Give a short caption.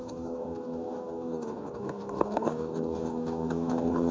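A motorboat engine running and drawing closer, growing steadily louder.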